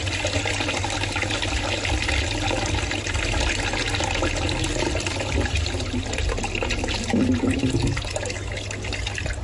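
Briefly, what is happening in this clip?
Water running steadily from an outside tap through a pressure-gauge test fitting, at just over 4 bar boosted mains pressure.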